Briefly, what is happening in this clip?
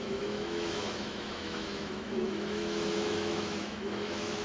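Motorised brush cutter running at high revs, its engine note wavering as the throttle is worked.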